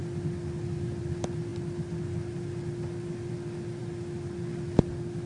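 Steady low hum with a faint constant tone above it, and a single sharp click about four and a half seconds in.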